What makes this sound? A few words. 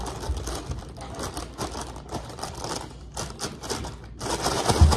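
plastic bag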